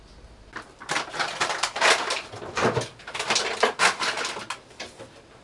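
Irregular bursts of rustling and clicking from hands working at a kitchen counter, starting about half a second in.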